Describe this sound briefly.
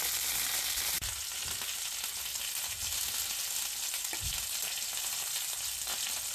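Salmon fillets sizzling in hot oil in a cast iron skillet, a steady loud frying hiss.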